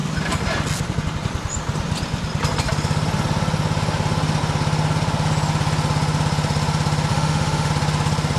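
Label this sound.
kart engine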